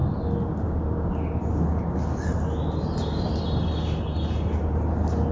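Small birds chirping in the forest, most clearly around the middle, over a steady low rush of background noise, with a few faint taps.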